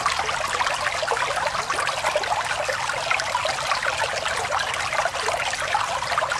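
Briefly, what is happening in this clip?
Shallow creek water rushing and splashing as gravel is dug and scooped with a shovel.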